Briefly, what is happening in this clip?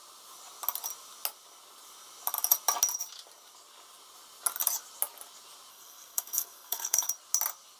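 Metal spoon clinking and tapping against glass jars and a metal bowl while grated black radish is spooned into half-litre jars.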